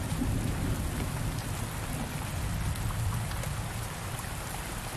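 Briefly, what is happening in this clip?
Heavy rain falling steadily on window glass, an even hiss of drops.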